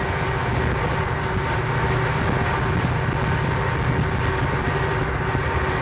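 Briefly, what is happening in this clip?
Florida East Coast freight train's diesel locomotives running steadily under power, heard from a vehicle pacing alongside, with road noise mixed into a constant drone.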